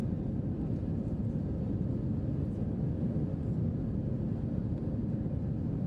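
Steady cabin noise inside an Airbus A320-214 in the climb after takeoff: a constant low rumble of its CFM56-5B engines and airflow, with a faint steady hum above it.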